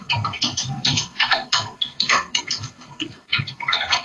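Typing on a computer keyboard: quick, irregular key clicks, several a second, picked up faintly by the webcast microphone.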